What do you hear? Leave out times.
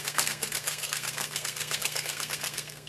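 An MRE ration packet being shaken and crinkled by hand, giving a rapid clicking rattle in two spells.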